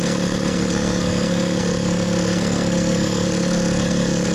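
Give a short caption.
Hirth F-23 two-stroke flat-twin engine of a Quicksilver MX Sport ultralight idling steadily at taxi power as the aircraft rolls across grass.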